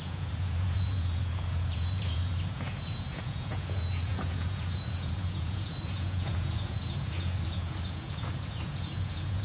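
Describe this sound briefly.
Insects keeping up a steady high-pitched drone, with a low hum underneath.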